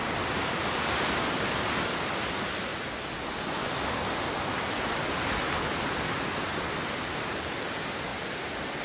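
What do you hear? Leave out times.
Ocean surf.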